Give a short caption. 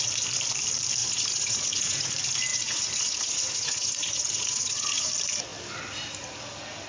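Chicken spring rolls deep-frying in hot oil in a wok: a steady, loud sizzle.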